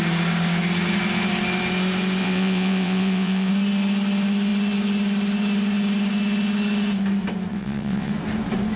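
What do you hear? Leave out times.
Mazda RX3 race car's turbocharged rotary engine heard from inside the cabin, pulling hard through the gears with a pitch drop at each gear change.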